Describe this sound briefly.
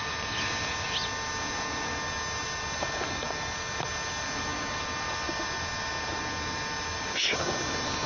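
A faint steady electrical hum, broken by a few brief high chirps.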